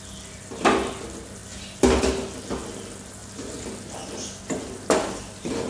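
Onion and ginger-garlic masala sizzling steadily in oil in a non-stick kadai over a low flame, with a wooden spatula stirring and scraping it in about six short strokes.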